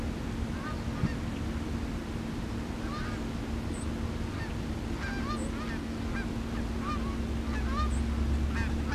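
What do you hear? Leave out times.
Canada geese honking: many short calls, scattered and overlapping, over a steady low rumble.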